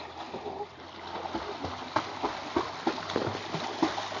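A child's legs kicking and splashing in a swimming pool while she swims holding a kickboard. Quick, uneven splashes come thick and fast, building up after about a second.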